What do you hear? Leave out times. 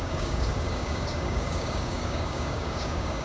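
Rumble of an R68A subway car's wheels and running gear, heard from inside the car as it rolls through a station.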